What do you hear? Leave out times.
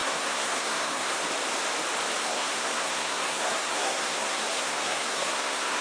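A river rushing over rocks, heard close up.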